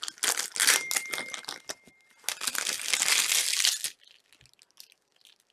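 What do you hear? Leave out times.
Trading-card pack wrappers being torn open and crumpled by hand, crinkling in quick dense bursts.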